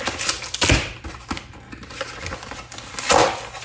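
Handling noise at a desk: two sharp knocks, about a second in and again near the end, with faint rustling and small clicks between as a card pack is handled.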